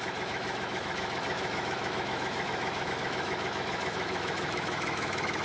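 Tractor engine running steadily at idle, a dense, unbroken mechanical din.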